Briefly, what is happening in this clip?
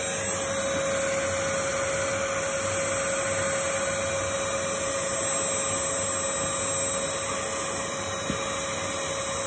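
Vacuum cleaner running steadily, its crevice tool sucking up live bed bugs and their shed skins along a wall and baseboard, with a thin whistle that comes and goes.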